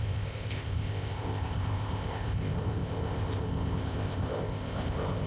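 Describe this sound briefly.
Container wagons of a freight train rolling past, steel wheels clattering on the rails over a low rumble.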